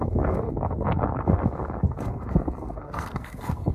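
Wind buffeting the microphone: a gusty low rumble with scattered light knocks, easing near the end.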